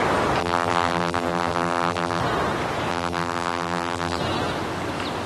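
Outdoor ambience: a steady soft hiss with scattered faint bird chirps, a quick run of them near the end, the whole slowly getting quieter.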